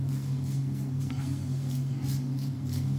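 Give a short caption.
Edwin Jagger double-edge safety razor with a King C. Gillette blade scraping through lathered stubble in many short strokes against the grain, where the blade tugs a little. A steady low hum runs underneath.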